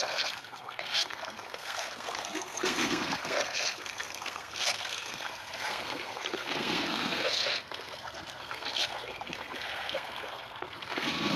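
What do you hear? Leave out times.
A crowd of tilapia thrashing at the water's surface in a feeding frenzy, a continuous churning splash with many quick sharp splashes over it.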